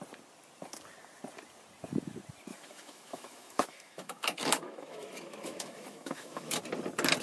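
Footsteps, then the clicks and knocks of a glass storm door's handle and latch about halfway through, and a front door being unlatched and swung open near the end.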